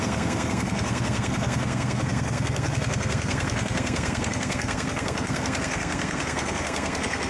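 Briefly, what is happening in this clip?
Multi-head Richpeace quilting and embroidery machine running, its many needle heads stitching quilted fabric with a rapid, even mechanical rattle.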